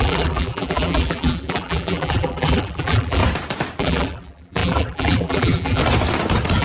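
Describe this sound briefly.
Handheld fireworks tube firing.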